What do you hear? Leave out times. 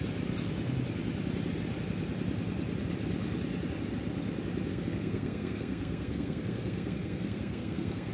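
Steady rushing of a shallow stream over stones.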